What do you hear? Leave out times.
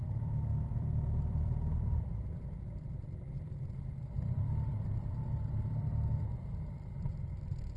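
Engines of a column of Yamaha TMAX maxi-scooters riding together, swelling and easing as the throttle is opened and closed.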